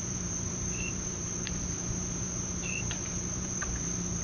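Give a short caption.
Night insect chorus of crickets trilling, one continuous high-pitched band without a break.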